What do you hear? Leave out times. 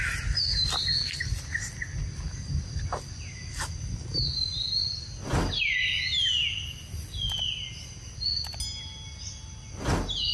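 Birds calling again and again with short, falling chirps, over a faint steady high-pitched whine.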